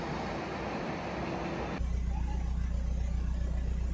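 A steady rushing hiss for about two seconds, then it cuts to a narrowboat's engine idling with an even low hum.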